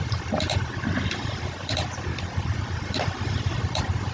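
A handful of sharp, irregularly spaced clicks, two of them in quick pairs, over a faint low hum.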